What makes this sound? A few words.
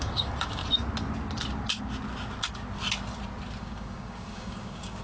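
plastic alarm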